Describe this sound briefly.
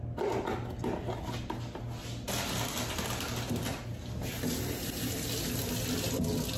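A few sharp knocks and clinks.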